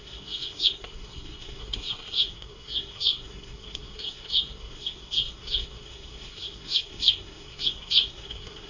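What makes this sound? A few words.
sparrow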